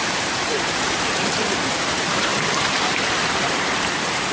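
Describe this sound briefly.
Steady rushing noise of the river in flood, swollen over both banks, mixed with falling rain, with a few faint sharp taps of drops.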